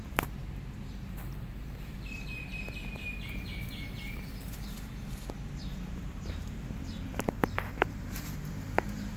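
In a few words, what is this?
outdoor ambience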